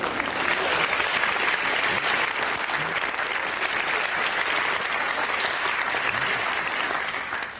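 Live audience applauding, a steady clapping that dies away just before the end.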